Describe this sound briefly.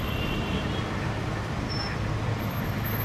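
Steady low rumble of distant street traffic.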